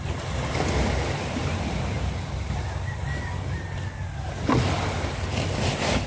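Shoreline ambience of low wind rumble and faint sea wash, with the light rustle of a nylon gill net being handled. A single sharp knock comes a little under four and a half seconds in, with a couple of fainter clicks near the end.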